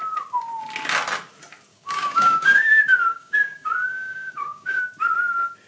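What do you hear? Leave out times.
A man whistling a tune in short, clear notes that step up and down.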